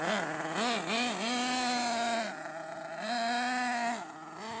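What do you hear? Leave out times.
Small nitro engine of an Ofna radio-controlled truck being driven in repeated throttle bursts, its pitch rising and falling each time.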